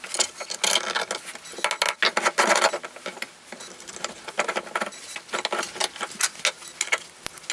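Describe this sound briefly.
Workshop handling sounds: an iron pipe fitting and metal parts clinking and knocking against a plywood vise jaw, with short stretches of a cordless drill boring into the iron fitting.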